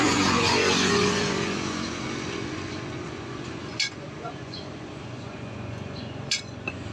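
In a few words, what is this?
motor vehicle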